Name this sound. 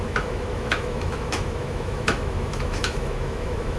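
hand tools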